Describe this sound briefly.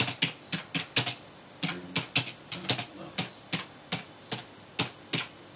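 Typing on a computer keyboard.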